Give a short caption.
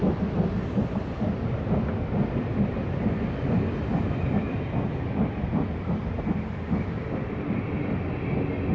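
A rake of Mk2 passenger carriages rolling past close by at speed, the wheels clattering and clicking steadily over the rails.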